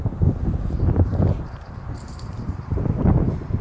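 Irregular low rumbling of wind buffeting and handling noise on a handheld phone's microphone, rising and falling unevenly.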